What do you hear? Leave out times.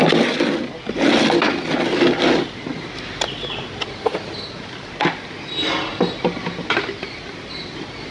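Shelled roasted peanuts poured from a plastic container onto a plate.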